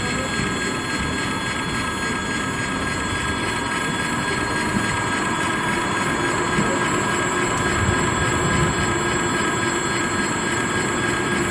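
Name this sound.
passenger train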